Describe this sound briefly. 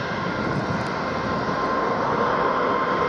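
Boeing 787 landing: a low rumble of touchdown and rollout under jet engines whining.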